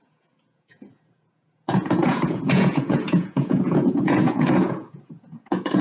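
Lid of an electric pressure cooker being twisted and worked into its locked position, loud scraping and rattling against the pot's rim starting about one and a half seconds in, pausing briefly and starting again near the end; the lid is hard to lock.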